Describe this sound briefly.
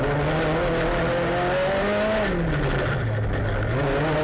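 Rally car engine heard from inside the cockpit at full stage pace, its pitch rising under acceleration and dropping back again and again through gear changes and corners.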